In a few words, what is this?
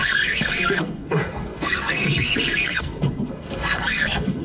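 fishing reel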